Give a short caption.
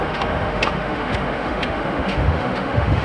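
Fingers mixing rice and curry on a steel plate and chewing, heard as small wet clicks scattered throughout. Under them runs a steady rushing noise with irregular low rumbles, like wind on the microphone.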